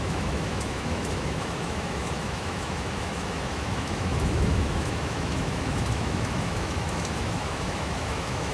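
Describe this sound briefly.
Heavy rain falling steadily, with low rumbles of thunder rolling in several times.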